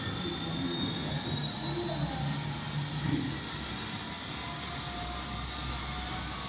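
00 gauge model train running on the layout, led by a model 201 Class diesel locomotive. A thin high whine rises slowly in pitch and grows louder as the train approaches.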